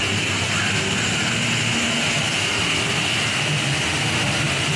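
Steady hiss of outdoor background noise, with a constant high-pitched band running through it and no distinct events.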